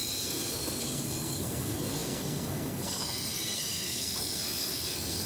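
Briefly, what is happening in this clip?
Empty FEC double-stack container freight cars rolling past close by. The wheels squeal in several high tones that come and go over the rumble and clatter of the cars.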